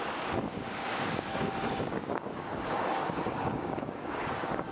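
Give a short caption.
City street noise.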